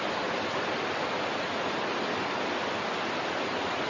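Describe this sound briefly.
Small waterfall cascading over boulders into a shallow pool, a steady, unbroken rush of falling and splashing water.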